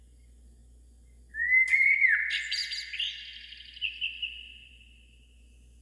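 A single bird call about one and a half seconds in: a quick upward-sweeping note followed by a few overlapping notes that hold steady and fade out slowly over about three seconds. A faint low hum runs underneath.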